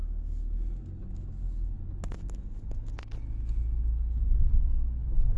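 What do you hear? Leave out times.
Car running and moving, heard from inside the cabin.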